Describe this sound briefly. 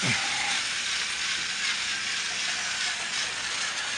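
Battery-powered TrackMaster toy trains running on plastic track: a steady high motor whir with rattling and clicking of wheels and cars.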